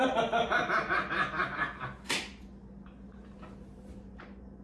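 Hearty laughter in quick rhythmic pulses for about two seconds, ending with one sharp smack, likely a hand slap or clap, then only faint ticks.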